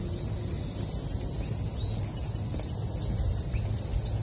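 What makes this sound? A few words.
insect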